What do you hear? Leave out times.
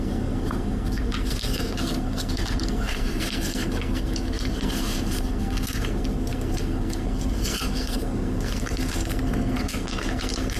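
Aluminium foil crinkling and rustling in irregular small crackles as nail-polish remover wraps are folded around fingertips.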